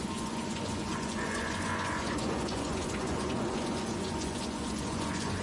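5-axis CNC milling machine cutting under flood coolant: coolant spraying and splashing over the spinning cutter and workpiece, with a steady machine whine and a higher cutting tone that comes and goes, about one and a half seconds in and again near the end.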